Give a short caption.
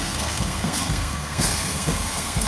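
Wooden spatula stirring and scraping sweet potato leaves and prawns around a frying pan: a few short scraping strokes.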